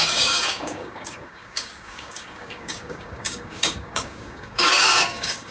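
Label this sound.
spoon and plate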